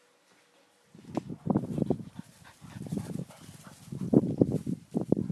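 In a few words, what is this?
dog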